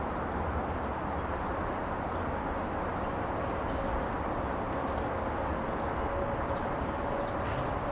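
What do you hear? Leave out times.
City road traffic, a steady wash of passing vehicles.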